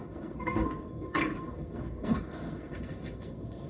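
Plastic eggs clicking and rattling against each other and a glass bowl as a hand reaches in and picks one out: a few faint clicks, the sharpest about one and a half seconds in.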